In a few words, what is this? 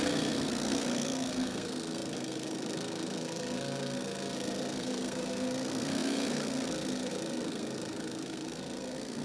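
sewing machine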